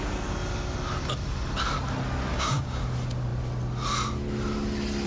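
A wounded man's short pained gasps and breaths, several in a row, over a low steady drone.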